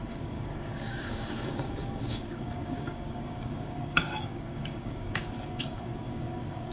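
Eating sounds from glass-noodle soup: slurping of sotanghon noodles, and a metal spoon clicking sharply against the bowl three times in the second half.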